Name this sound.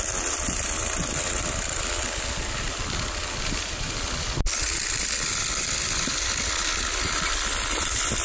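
hiss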